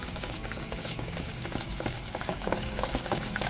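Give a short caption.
Silicone-coated whisk beating yogurt, flour and egg in a bowl: a fast, uneven run of wet slapping and clicking strokes as the thick mixture is whisked smooth.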